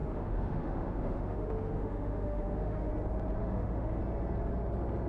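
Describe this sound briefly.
Car driving over a badly potholed road, heard from inside: a loud steady rumble of tyres and engine.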